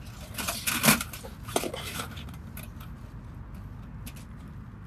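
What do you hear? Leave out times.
Folding aluminium camping windshield being pulled from its bag and unfolded.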